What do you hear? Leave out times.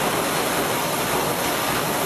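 Corrugated-box flexo printer-slotter folder-gluer machine running, a steady, loud, even mechanical noise as box blanks are fed and folded along its conveyor.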